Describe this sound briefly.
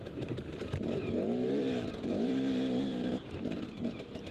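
KTM 250 XC-W two-stroke enduro motorcycle engine, ridden hard on a tight trail, its revs rising and falling constantly as the throttle is worked.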